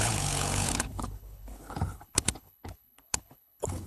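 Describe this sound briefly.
Cordless 12-volt drill-driver run in short bursts, driving a screw into a car's heater pipe fitting.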